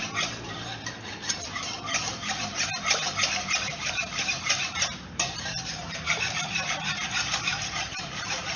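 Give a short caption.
Wire whisk beating buttermilk, water and gram flour in a non-stick frying pan.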